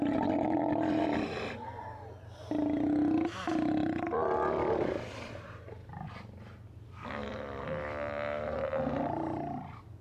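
Steller sea lions roaring: four loud roars, three close together in the first five seconds and a longer one from about seven seconds in.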